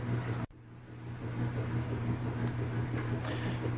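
Steady low hum of room tone. The sound drops out abruptly for a moment less than a second in, at an edit cut, then the same faint hum carries on.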